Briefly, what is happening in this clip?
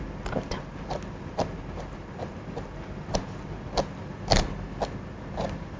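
Grooming brush strokes through a Shih Tzu's long coat.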